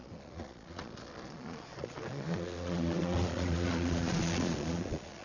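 Yamaha WaveRunner jet ski engine running at speed, getting louder as it comes close about two seconds in, with the hiss and splash of its spray peaking shortly after and easing off near the end.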